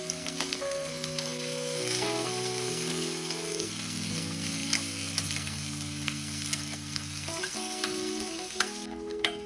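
Sliced onions and green chillies sizzling in hot oil in a stainless steel pan while a metal spoon stirs them, clinking against the pan a few times. The sizzle eases near the end.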